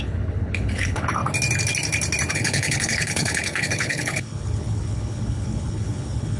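An egg cracked on the rim of a glass cup, a few sharp clicks, then a fork whisking the egg inside the glass cup: rapid, even clicking of metal on glass for about three seconds, stopping about four seconds in.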